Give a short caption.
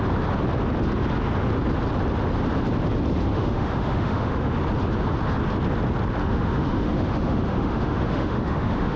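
Steady road noise of a car cruising on a freeway: an even rush of tyres and wind with no distinct events.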